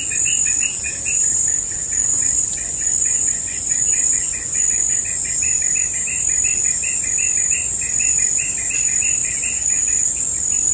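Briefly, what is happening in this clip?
Steady high-pitched drone of insects such as crickets or cicadas.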